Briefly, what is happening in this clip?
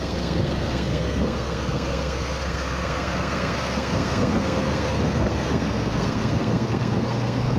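Steady road and engine noise of a vehicle driving across a bridge, with wind blowing on the microphone.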